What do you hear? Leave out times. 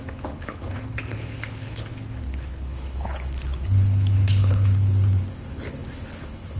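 Close-miked chewing and biting of raw salmon sashimi topped with salmon roe: soft wet bites and scattered sharp mouth clicks and smacks.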